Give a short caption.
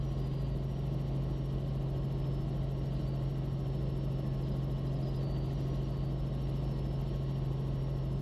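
Robinson R44 Raven II helicopter running steadily, a constant loud drone with one strong low hum that holds the same pitch throughout.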